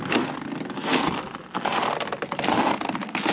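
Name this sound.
footsteps in snow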